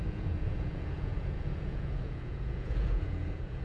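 Yamaha Vixion R's single-cylinder engine running at highway speed, mostly covered by steady wind rush on the action camera's microphone, with a brief louder rumble about three seconds in.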